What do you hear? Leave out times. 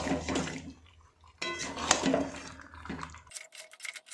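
Metal spatula scraping and knocking against an aluminium kadai as meat curry and potato pieces are stirred and turned, in irregular bursts.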